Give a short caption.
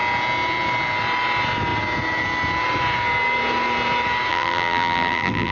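Electric rotary polisher running steadily with a high whine while its pad buffs polishing compound into a car's painted bonnet; the pitch wavers slightly now and then as the tool is pressed and moved.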